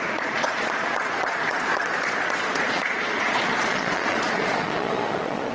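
Audience applauding, with one person close by clapping steadily about four times a second; the close claps stop about three seconds in and the applause slowly dies down.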